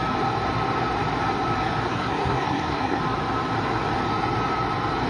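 Gas ribbon burner of a neon glass-bending bench burning steadily, a constant rushing noise with a faint steady tone, as a glass tube is heated in its flame.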